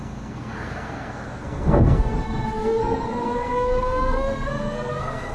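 The Mitsubishi Electric GTO-VVVF traction inverter of a Kyoto Subway Series 50 car whining as the train pulls away: a low steady hum, a thud about one and a half seconds in, then several tones rising together in pitch as the train accelerates.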